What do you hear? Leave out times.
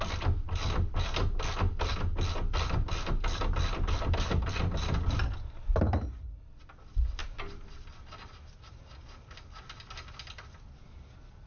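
Hand ratchet wrench clicking in a quick, even run as a suspension bolt is loosened to drop the spindle.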